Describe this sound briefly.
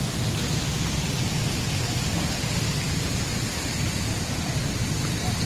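Steady, even outdoor hiss with a low hum underneath, with no distinct events.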